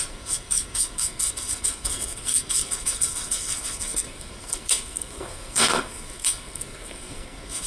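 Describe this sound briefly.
Marker tip rubbing over paper in quick, short back-and-forth strokes while colouring, in runs with pauses. A few sharp clicks break in.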